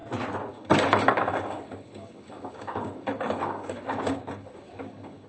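Foosball table in play: a quick run of hard clacks and knocks as the plastic player figures strike the ball and the ball and rods bang about the table. The hardest hits come about half a second in.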